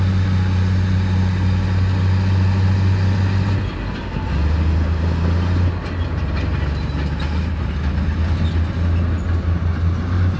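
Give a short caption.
Komatsu D68E crawler bulldozer's diesel engine working under load, with continuous clanking of its steel tracks.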